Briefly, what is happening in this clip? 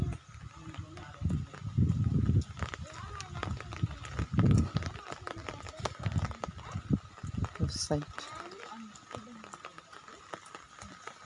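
Indistinct background voices with irregular low thumps and rumbles from a handheld phone being carried on foot, plus a faint steady high hum.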